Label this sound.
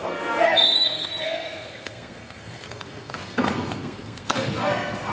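buzzer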